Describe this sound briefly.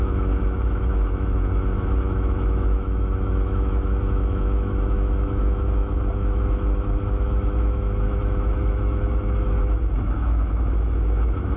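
A motor vehicle's engine running steadily while travelling along a road, with heavy wind rumble on the microphone.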